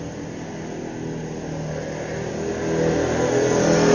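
A passing motor vehicle's engine running, growing steadily louder as it approaches.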